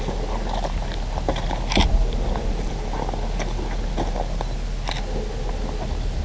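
Footsteps crunching and scraping on loose, dry dirt close to the microphone, irregular, over a steady low rumble.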